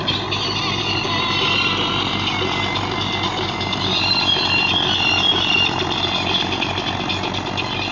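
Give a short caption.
Belarus 510 tractor's diesel engine running steadily as it pulls and drives a Jaggatjit straw reaper, with the reaper's chopping machinery running along with it in one continuous mechanical din.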